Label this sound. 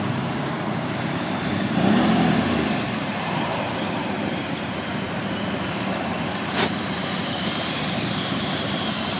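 vehicle engine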